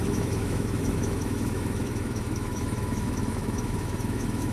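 ATV engine running steadily at low speed. The quad has over 15,000 km on its original drive belt and, in its owner's words, still runs like clockwork.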